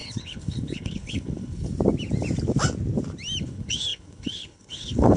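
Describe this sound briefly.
Newly hatched swan cygnets peeping.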